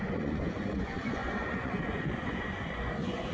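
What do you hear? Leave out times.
Manitou MT625 compact telehandler's diesel engine running as the machine drives past and turns, with a steady whine over the engine note.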